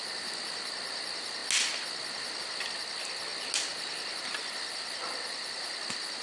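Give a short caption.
Insects chirring steadily in a high, even drone, with three sharp clicks or snaps.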